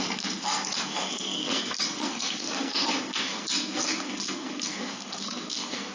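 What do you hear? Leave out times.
A person chewing and lip-smacking while eating soft khichdi by hand, with many quick wet mouth clicks, and fingers squishing the rice-and-lentil mix.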